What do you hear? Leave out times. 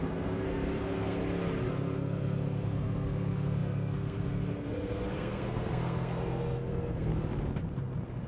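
A Bomber-class dirt track race car's engine, heard from inside the cockpit at racing speed. It is loud throughout.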